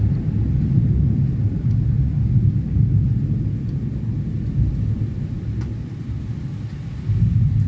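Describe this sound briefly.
Rolling thunder.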